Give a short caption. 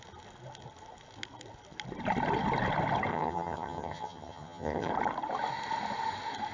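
A scuba diver breathing underwater through a regulator.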